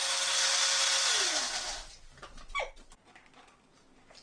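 NutriBullet blender motor running steadily with a high whine while blending pesto, then switching off about one and a half seconds in, its pitch falling as it spins down. A few light clicks and knocks follow as the blender cup is handled.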